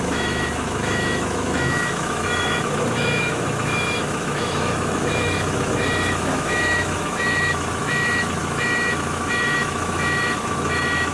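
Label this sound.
backup alarm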